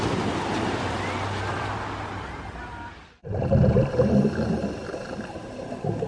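Waves breaking and washing over a pebble beach, cut off suddenly about three and a half seconds in by underwater sound: low bubbling bursts from a scuba diver's exhaled air, loudest just after the cut and again near the end.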